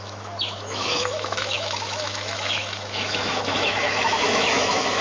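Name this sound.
elephant drinking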